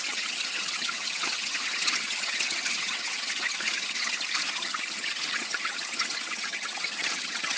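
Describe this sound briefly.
Small shallow woodland stream trickling over mud and roots and spilling down a low step: a steady watery hiss with many tiny splashes.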